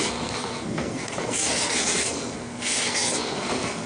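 Marker pen drawing on a paper flip chart: about three short scratchy strokes, each under a second long.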